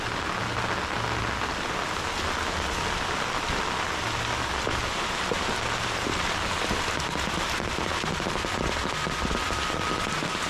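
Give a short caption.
Heavy rain falling steadily.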